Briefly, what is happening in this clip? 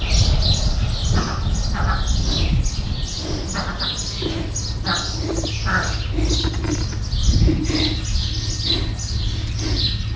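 Many small birds chirping rapidly and continuously, over a steady low rumble.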